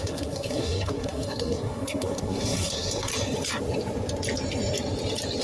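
Wet chewing and mouth smacks of people eating burritos, with irregular small clicks and rustles that fit the foil wrappers, over a steady low hum.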